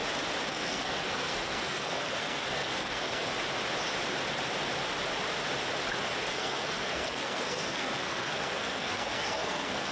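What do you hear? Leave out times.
Steady splashing of many water jets from perforated pipes falling into fish-hatchery rearing tanks.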